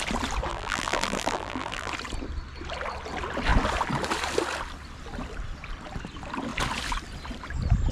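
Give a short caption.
River water sloshing and splashing in irregular surges as someone wades through a shallow stream.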